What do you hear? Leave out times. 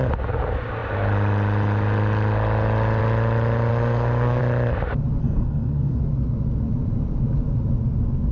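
Turbocharged 1.6-litre four-cylinder of a stage 2-tuned 2007 Mini Cooper S (R56) with a Remus exhaust, driving. It drones steadily heard from inside the cabin.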